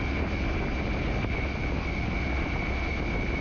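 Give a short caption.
Triumph Tiger 800 inline-triple motorcycle running steadily at road speed.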